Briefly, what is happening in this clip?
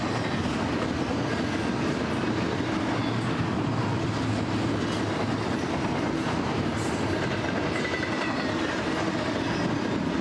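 BNSF double-stack intermodal train approaching and passing.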